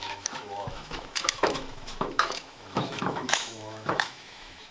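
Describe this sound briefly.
Indistinct voice without clear words, broken by several sharp clicks and knocks.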